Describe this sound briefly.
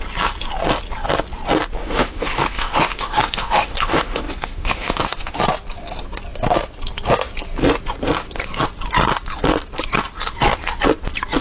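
Ice bites coated in matcha powder being bitten and chewed: a dense, continuous run of crisp crunches and crackles.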